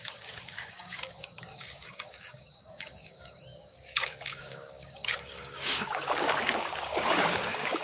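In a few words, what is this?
water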